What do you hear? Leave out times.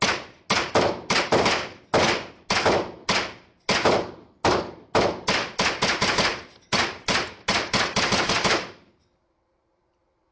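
Colt AR 9mm carbine fired semi-automatically in an indoor range.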